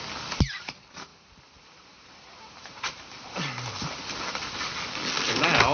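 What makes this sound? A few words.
balloon pop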